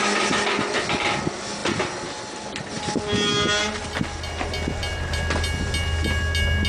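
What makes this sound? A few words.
train sound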